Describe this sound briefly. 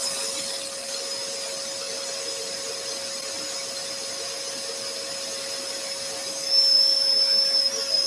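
Scroll saw running with a steady hum and a high whine, its blade cutting through a wooden board fed by hand.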